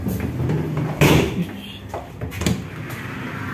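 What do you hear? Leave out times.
Passenger train coach running into the station, with a steady hum and rumble of the moving train.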